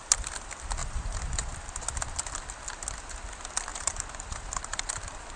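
Hail falling: a dense, irregular patter of small ticks as hailstones strike hard surfaces, over a low rumble.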